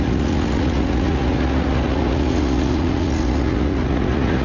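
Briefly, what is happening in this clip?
Dirt bike engine running while riding along the road, its pitch shifting up and down with throttle changes, over steady wind rush.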